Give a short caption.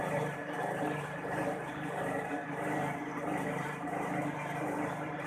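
Metal lathe running steadily while its cutting tool turns down the head of a stainless steel bolt, a continuous machine drone with a thin high whine throughout.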